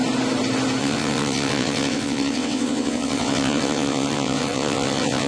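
A motor running steadily: a constant low hum with an even hiss over it.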